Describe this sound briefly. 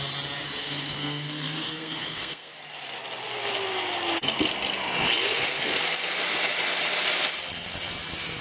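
Black & Decker angle grinder with a cutting disc slicing through a metal muffler tube: the motor's steady whine under a loud, hissing grind of disc on metal.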